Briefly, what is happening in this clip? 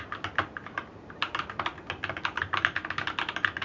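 Fast, continuous typing on a Keychron K6 mechanical keyboard with Everglide Dark Jade tactile switches lubed with Tribosys 3204, switch films, foam mod and PBT keycaps, giving a dense, muted clacking of keystrokes.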